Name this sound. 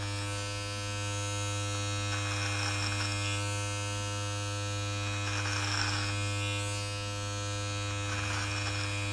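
electric trimmer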